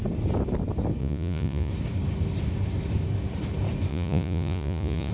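Passenger train coaches running on the rails: a steady rumble of wheels and bogies with faint clickety-clack over the rail joints, and one sharper knock near the end.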